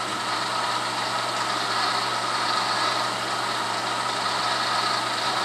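Acer E-Mill knee mill running steadily in low gear at a slow spindle speed of about 200 RPM, a steady hum, while a 6-flute countersink is fed down into a drilled and tapped hole.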